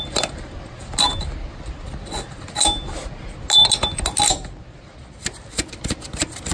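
Steel bolt being pushed through a welded steering-ram mounting bracket and heim joint, metal clinking against metal in scattered sharp taps with a brief ring. The busiest run of clinks comes about three and a half seconds in, with fainter ticks after.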